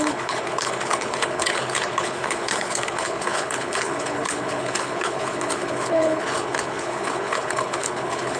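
Small utensil stirring and scraping in a plastic candy-kit tray, making quick irregular light clicks and taps as a powder-and-water mixture is mixed.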